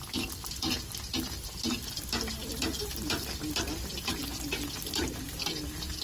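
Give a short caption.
Kue cucur batter frying in hot oil in a wok.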